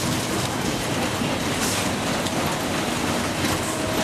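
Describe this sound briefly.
Factory-floor noise of a motor stator production line: a steady, dense clatter of running machinery over a low hum, with scattered sharp clicks.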